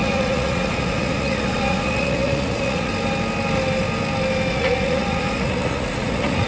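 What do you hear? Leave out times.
Diesel engines of a JCB 3DX backhoe loader and a Swaraj 843 XM tractor running steadily, with a steady whine over the engine note.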